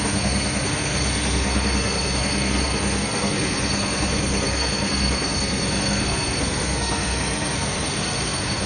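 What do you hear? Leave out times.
Beko WMB71231B washing machine on its third intermediate spin: the motor and drum run at speed with a steady high whine over a pulsing low rumble.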